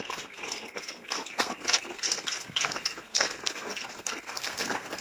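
Audience applauding with a dense, uneven patter of hand claps.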